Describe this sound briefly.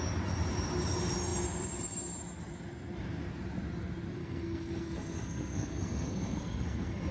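Freight train's covered hopper and tank cars rolling past: a steady low rumble of steel wheels on rail.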